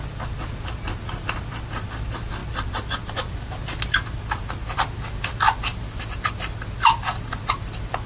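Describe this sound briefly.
A thin metal pick scraping and clicking against a pressed eyeshadow pan in a plastic compact, giving scattered sharp ticks.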